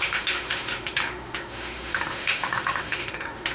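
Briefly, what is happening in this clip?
Aerosol spray paint can spraying black base coat in repeated bursts with short pauses, hissing and sputtering with crackly spits as the can runs nearly empty.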